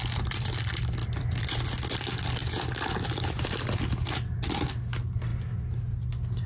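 A foil Topps Chrome trading-card pack torn open and its wrapper crinkled: a dense crackling rustle for about five seconds, then quieter handling of the cards.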